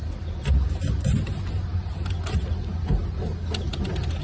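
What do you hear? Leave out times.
A rabbit nibbling a grass stem, heard as scattered faint crisp clicks, over a steady low rumble.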